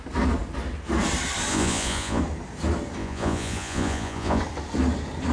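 Steam locomotive running: a burst of steam hiss about a second in, then exhaust chuffs at about two a second.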